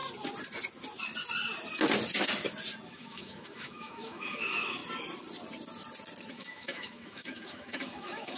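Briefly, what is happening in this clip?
Handling noise from electrical wires being twisted and connected at a thermostat inside a wooden incubator box: scattered light clicks and rustles.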